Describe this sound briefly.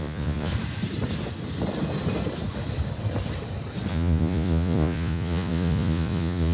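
Double-stack intermodal freight train passing close by: the well cars' steel wheels running and clacking on the rails in a steady, loud rumble, with wind buffeting the microphone.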